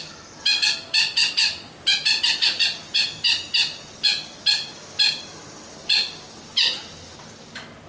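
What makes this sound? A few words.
shrike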